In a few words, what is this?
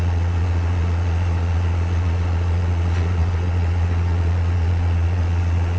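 engine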